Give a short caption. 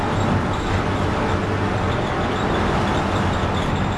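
Cabin noise of a BMW E90 330i being driven hard on track: its straight-six engine running at speed under a steady, loud din of tyre and road noise.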